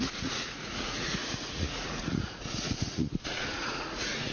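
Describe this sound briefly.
Dry fallen leaves rustling and crunching continuously as a person wades and kicks through a deep pile of them.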